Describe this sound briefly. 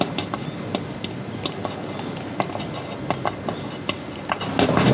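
Hurried writing on paper.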